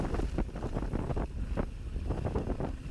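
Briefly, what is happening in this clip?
Wind buffeting the microphone of a mountain bike's on-board camera as the bike rides a dirt trail, with irregular clicks and rattles from the bike and tyres over rough ground.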